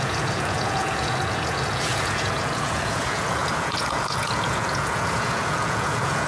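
Steady trickle of water circulating in aquarium tanks, with a quick run of a few sharp clicks about four seconds in.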